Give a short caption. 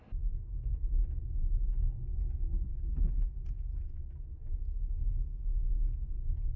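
A softer even hiss.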